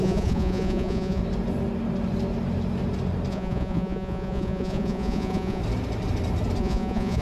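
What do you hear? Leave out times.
Scania K320UA bus heard from inside the passenger saloon: the engine and drivetrain run with a steady low drone and a thin whine.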